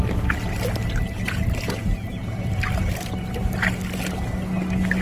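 Small waves lapping and slapping against a kayak's hull, with scattered light splashes. A steady low hum joins about halfway through.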